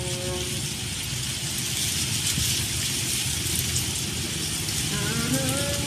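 Steady low rumble of road traffic, with a motor's pitched hum that rises about five seconds in and then holds steady.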